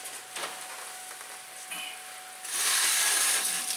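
Oven door pulled open with a click about half a second in, then a loud hiss of the baked chicken and its pan drippings sizzling on the hot sheet pan from a little past the middle.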